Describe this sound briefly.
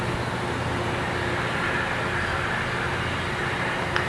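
Virginia Railway Express bilevel passenger coaches rolling past on the rails with a steady rumble and wheel clatter. The sound slowly fades as the rear cab car draws away.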